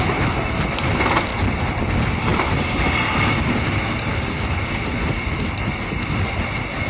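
Passenger train running along the track, heard from an open coach window: a steady rumble of wheels on rails with a few clicks, easing slightly near the end.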